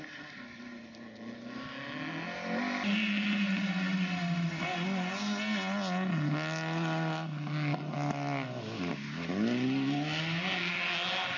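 Small rally cars' engines, a red Fiat Cinquecento among them, revving hard at full throttle. The pitch climbs and then drops at each gear change, and about eight and a half seconds in it falls steeply and climbs again as the car lifts off and re-accelerates.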